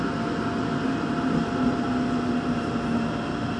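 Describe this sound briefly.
Daegu Metro Line 2 subway train running, heard from inside the car: a steady rumble with a constant high whine over it.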